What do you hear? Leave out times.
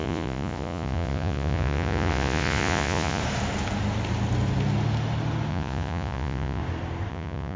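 Empty intermodal well cars rolling past on the rails.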